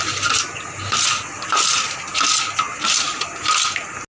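Metal spoon stirring thick yogurt in a steel plate, scraping and clinking against the metal about every half-second.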